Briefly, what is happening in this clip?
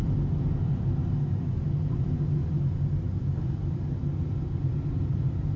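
Steady low rumble of a moving car, engine and tyre noise heard from inside the cabin.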